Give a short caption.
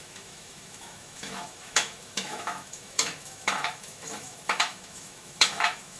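Chopped garlic sizzling in a little oil in a metal wok.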